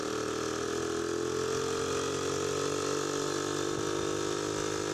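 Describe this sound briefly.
Honda PC50 moped's small four-stroke single-cylinder engine running under throttle while riding.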